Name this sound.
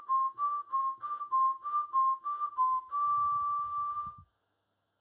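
whistling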